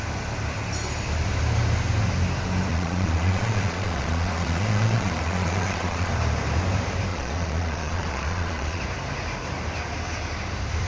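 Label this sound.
traffic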